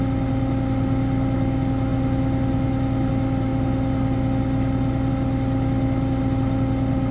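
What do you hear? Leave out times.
A diesel engine running at a constant speed, a steady drone that does not change.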